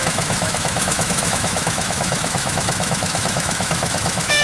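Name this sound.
tractor engine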